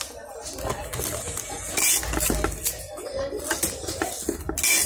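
Clear plastic gift bag crinkling and rustling as it is handled and opened, with many small crackles and two louder rustles, about two seconds in and near the end.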